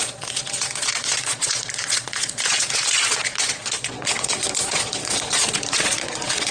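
Foil wrapper of a Magic: The Gathering booster pack crinkling as it is handled and torn open, a dense run of irregular crackles that thins out near the end as the cards are slid out.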